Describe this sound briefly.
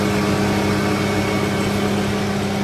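Tractor engine running steadily under load, driving a Lely Welger round baler-wrapper combination, with a constant low drone.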